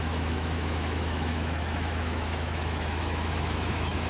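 Ford Ranger's 3.0-litre V6 idling steadily, with a light squeak from the belt drive that the owner puts down to the alternator or the belt tensioner.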